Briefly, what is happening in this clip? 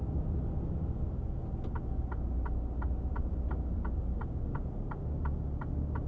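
Mercedes-Benz Actros 1848 truck heard from inside the cab at highway speed: a steady diesel engine drone with road noise.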